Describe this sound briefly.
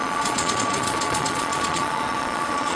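Lego Technic pendulum clock with a pin-wheel escapement.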